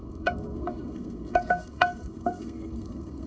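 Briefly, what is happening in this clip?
Cooked beans being scraped from a pan into a ceramic baking dish with a wooden spatula.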